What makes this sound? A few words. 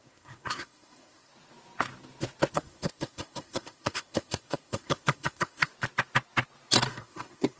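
knife chopping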